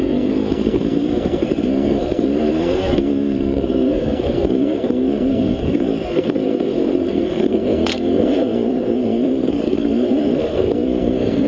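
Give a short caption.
Dirt bike engine running under load on a rocky trail, its revs rising and falling as the throttle is worked.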